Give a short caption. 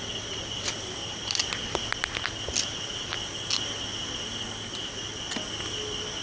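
Steady high-pitched chorus of crickets or similar insects.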